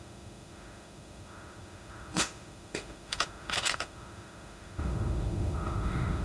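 A moderated CZ 457 Royal .22 LR bolt-action rifle fires one shot, a sharp crack about two seconds in. Several quieter metallic clicks follow over the next second and a half. Crows caw faintly before the shot.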